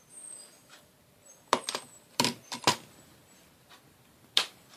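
Razer BlackShark gaming headset being handled, its hard parts clicking and knocking: a quick group of sharp clicks a little under two seconds in, another group about half a second later, and one more click near the end.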